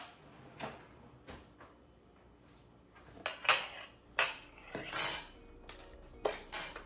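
A plastic food-storage container and its snap-on lid clacking against a kitchen countertop as they are set down and opened. It starts with a few soft knocks, then comes a run of sharp clacks and knocks in the second half.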